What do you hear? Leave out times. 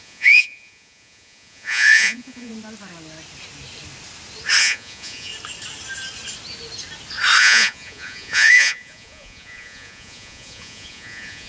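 Person whistling with fingers in the mouth.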